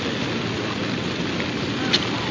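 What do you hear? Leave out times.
Steady hiss of rain and wind, with a few short sharp sounds.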